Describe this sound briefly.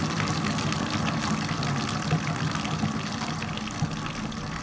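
Water running steadily, a continuous rushing noise with fine crackles throughout and a faint low hum underneath.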